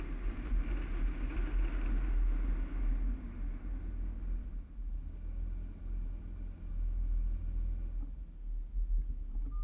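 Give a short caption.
Toyota Land Cruiser driving over sand dunes: engine and drivetrain running under load with heavy wind rumble on the microphone.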